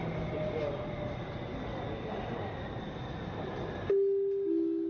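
Elevated metro train running, a steady rumble heard from inside the carriage. About four seconds in the rumble cuts off abruptly and a two-note falling chime sounds: the onboard chime that comes before a station announcement.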